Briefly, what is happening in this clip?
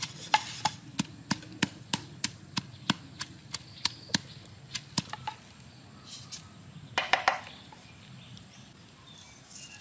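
A wooden pestle pounding red chillies and garlic in a wooden mortar.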